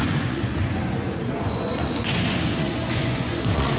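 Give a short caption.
Basketballs bouncing on a hardwood court in a large indoor gym, a few sharp thuds over a steady background hum, with short high squeaks.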